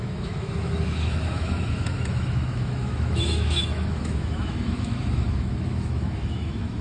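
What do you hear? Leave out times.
Street traffic: a steady rumble of passing motorbikes and other vehicles.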